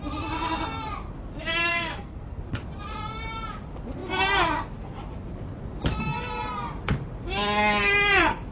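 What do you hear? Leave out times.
Goats and sheep bleating.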